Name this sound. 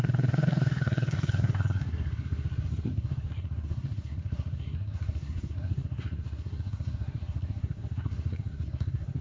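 dirt bike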